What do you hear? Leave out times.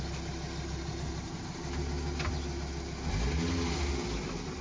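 Fiat Coupe 20v's five-cylinder engine idling and being blipped several times, the revs rising and falling back.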